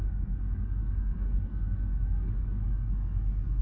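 Volvo EX40 electric car driving, a steady low rumble of tyre and road noise with no engine note.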